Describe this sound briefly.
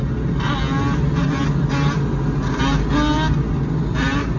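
Steady drone of a car driving, heard from inside the cabin.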